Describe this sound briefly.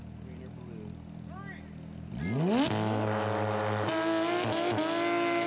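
Two cars idling at a drag-race start line.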